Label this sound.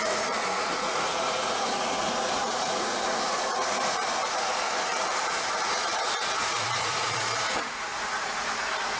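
plasma cutter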